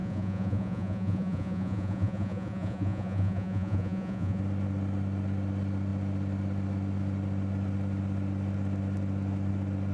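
Mercedes OM642 3.0 L V6 diesel in a Jeep Grand Cherokee running steadily at raised revs during a forced diesel particulate filter regeneration, heard close to the hot exhaust pipe. An even, unchanging drone.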